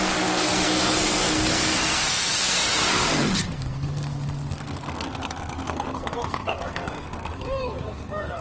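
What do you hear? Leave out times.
Front-engine nostalgia dragster's engine idling at the starting line, a steady low drone with a slight waver, for the last two-thirds of the clip.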